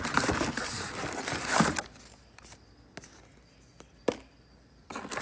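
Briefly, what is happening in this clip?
Plastic bags of mounting hardware and a cardboard box rustling and crinkling as parts are handled, with scattered clicks and knocks.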